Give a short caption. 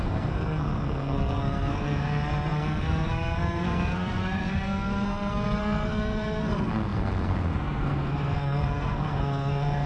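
Onboard sound of a 100cc two-stroke kart engine at racing speed. Its pitch climbs steadily along each straight.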